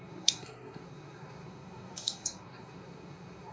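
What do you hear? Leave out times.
Computer keyboard keys tapped in short, irregular clusters of clicks as text is typed and deleted, over a faint steady hum.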